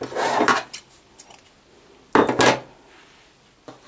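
Two short bursts of dry crackling and knocking, the second louder, as a bowl made of dried autumn leaves is handled.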